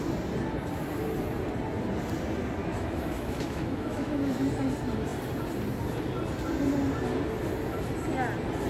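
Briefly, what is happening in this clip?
Shopping-mall ambience: a steady low rumble with indistinct distant voices.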